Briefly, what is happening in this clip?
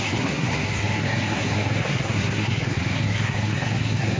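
Small motorcycle engine idling steadily, a low, even, rapidly pulsing run.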